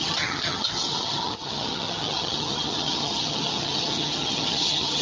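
Chilli potatoes sizzling in an iron wok over a gas burner, a steady hiss, with a metal ladle scraping and knocking against the wok a couple of times in the first second.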